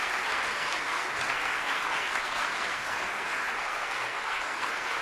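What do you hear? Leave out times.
Audience applauding steadily, faint and even throughout.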